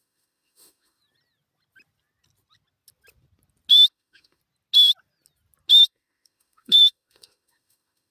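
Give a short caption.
Young grey francolin peeping.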